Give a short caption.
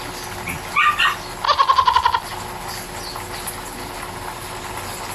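A goat bleating.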